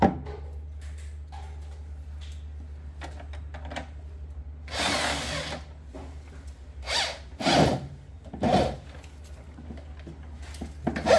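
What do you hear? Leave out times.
Power drill run in several short bursts, driving screws.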